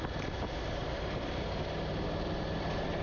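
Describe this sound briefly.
Honda NC750's parallel-twin engine running under way on the road.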